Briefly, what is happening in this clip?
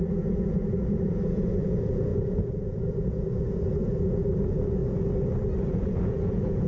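Loud wind rushing over an action camera's microphone on a fast bicycle descent, with a steady hum underneath.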